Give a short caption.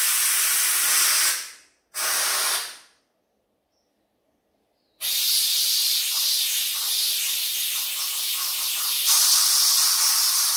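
Steam hissing out of a Philips electric pressure cooker's release valve, held open by hand to let the pressure out after cooking.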